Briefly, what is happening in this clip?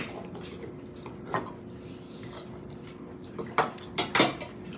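Metal fork clinking and scraping on a dinner plate as food is cut and picked up.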